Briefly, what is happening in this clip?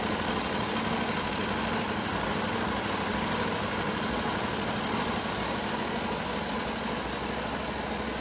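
Skid steer's Predator 670cc V-twin engine running at a steady speed.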